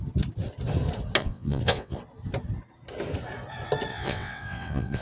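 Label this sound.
rooster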